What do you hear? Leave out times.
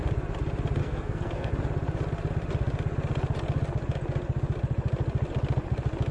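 Small motorcycle engine running at a steady speed, its even rapid firing pulse unchanged throughout.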